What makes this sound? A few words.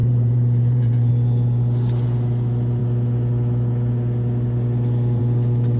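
machine hum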